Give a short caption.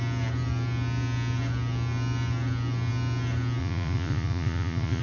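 Electric hair trimmer buzzing steadily as its blade is run along the hairline, trimming hair-building fibers.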